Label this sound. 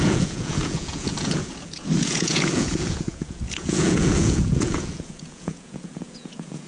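wind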